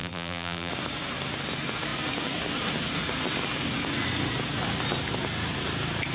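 A steady hiss with a dense patter of small ticks and a low rumble beneath, rain-like in character.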